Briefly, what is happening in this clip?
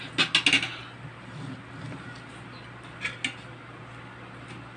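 Tableware clattering.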